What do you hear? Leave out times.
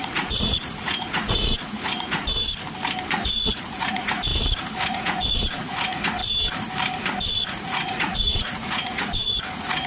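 Open-cam paper cup forming machine running at 70 cups a minute on 12 oz cups.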